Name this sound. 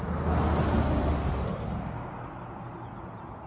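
whoosh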